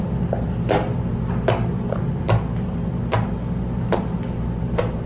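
White slime being kneaded and squeezed between the fingers, giving sharp little pops about once a second, over a steady low hum.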